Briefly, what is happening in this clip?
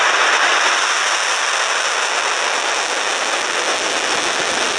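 Rocket engines at liftoff: a loud, steady rushing noise with a deep rumble.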